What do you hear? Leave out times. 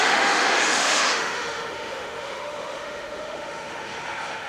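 Turbine engine of a Sebart Avanti S radio-controlled model jet at high power through the takeoff run and climb-out: a loud jet rush and whine whose pitch sweeps as the plane passes.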